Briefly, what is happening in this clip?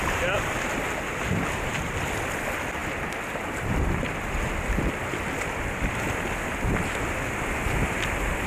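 Rushing whitewater of river rapids around a racing canoe, a steady hiss and churn of water. Wind buffets the microphone, with irregular low thumps throughout.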